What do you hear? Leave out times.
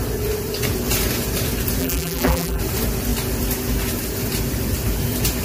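Potato and vegetable pancakes frying in oil in a pan: a quiet, steady sizzle with a few faint crackles.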